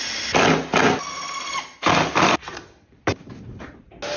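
Cordless drill-driver running in several short loud bursts, driving screws into a white board, with a single sharp click a little after three seconds.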